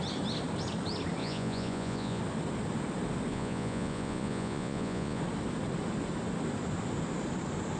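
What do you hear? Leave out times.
Steady rush of a river's flowing current. Birds chirp over it.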